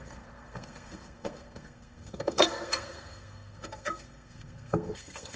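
Clanks and clatters of a round sheet-metal air cleaner housing being handled on top of a carburetor, loudest just under two and a half seconds in with a brief metallic ring, followed by a few lighter knocks.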